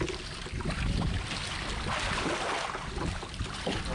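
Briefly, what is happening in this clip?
Wind buffeting the microphone with an uneven low rumble, over which come a few sharp knocks and splashes.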